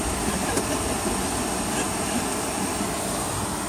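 Steady engine and road noise heard from inside the cabin of a Toyota van as it drives in traffic.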